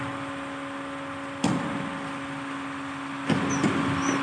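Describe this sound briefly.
Badminton rackets striking a shuttlecock.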